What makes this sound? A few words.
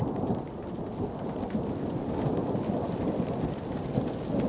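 thunder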